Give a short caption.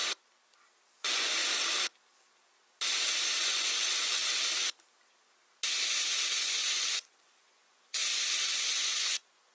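ANFURIG HFD-600 white noise machine's speaker playing its white noise settings one after another.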